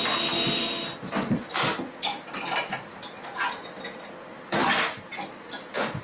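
A sliding table saw runs steadily, then stops abruptly about half a second in. After that come scattered metal clanks and clicks, loudest about one and a half seconds in and about four and a half seconds in, as the riving knife is unfastened and lifted off beside the stationary blade.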